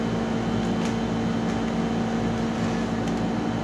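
Steady machine hum, an even drone with a few faint clicks.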